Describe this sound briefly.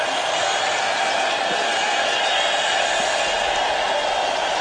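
Steady murmur of a stadium crowd at a college football game, even and unbroken between plays.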